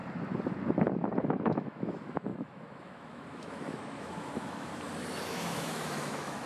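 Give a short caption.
Street traffic: several cars passing one after another, each swelling and fading away.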